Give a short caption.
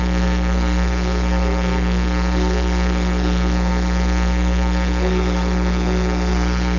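Steady electrical mains hum and buzz with many overtones, unchanging in level throughout.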